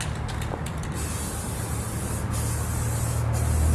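Aerosol spray-paint can rattling as it is shaken, its mixing ball clicking rapidly, then spraying from about a second in: a steady high hiss in passes of about a second each with brief breaks between them.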